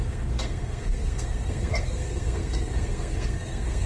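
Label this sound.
home gym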